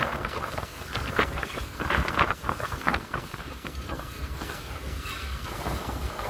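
Harbour ferry under way: wind buffeting the microphone on the open deck over the low, steady rumble of the ferry's engine and the wash of water along the hull.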